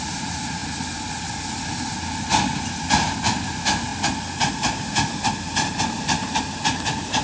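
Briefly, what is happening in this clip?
Oil-fired live-steam 10-wheeler locomotive hissing steadily from its burner and steam.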